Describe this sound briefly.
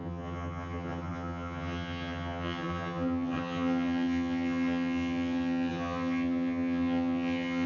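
Polaris Switchback Assault 850 snowmobile's two-stroke twin accelerating away.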